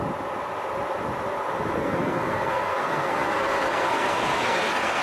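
Electric locomotive passing on the main line at speed. Its rolling and rushing noise grows louder as it approaches, peaks about four seconds in as it goes by, then falls away quickly.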